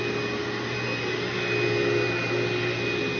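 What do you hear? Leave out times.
Upright vacuum cleaner running steadily as it is pushed over carpet, its motor holding a steady whine with the level swelling and easing a little.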